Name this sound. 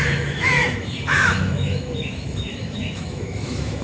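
bird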